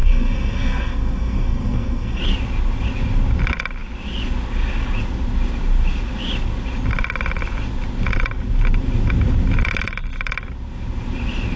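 Car driving along an open road, heard from inside the cabin: a steady low rumble of tyres and engine, broken by a few short, sharp knocks or rattles.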